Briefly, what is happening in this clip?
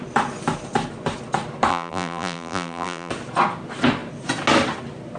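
Chef's knife chopping cucumber on a plastic cutting board.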